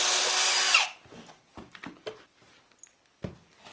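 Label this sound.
drill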